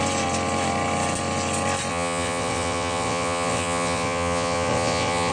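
Backpack brush cutter's petrol engine running steadily while its cutting head trims grass.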